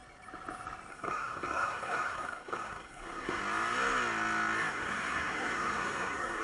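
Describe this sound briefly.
Dirt bike engine revving in repeated throttle blips, its pitch rising and falling as the bike is worked up a rocky step.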